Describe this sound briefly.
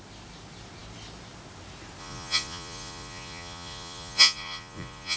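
Sharp metallic clinks and taps as small slotted pins are set into holes in a cast-metal forge blower housing. There are a few separate clinks.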